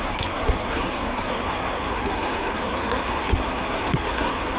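A few soft low thumps, four in all, and two sharp clicks, one near the start and one about three seconds in, over a steady background hiss, with faint high ticks scattered throughout.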